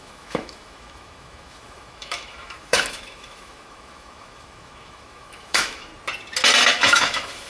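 Split firewood sticks knocking and clattering against each other and the wooden machine as they are handled: a few separate sharp knocks, then a longer rattling clatter about six and a half seconds in.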